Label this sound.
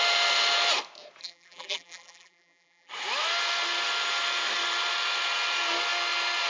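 chainsaw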